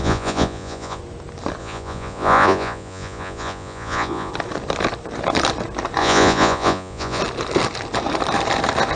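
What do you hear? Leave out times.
Clear plastic sheeting and a plastic freezer bag crinkling and rustling as they are handled, irregular throughout, with small sharp clicks and louder stretches of crinkling.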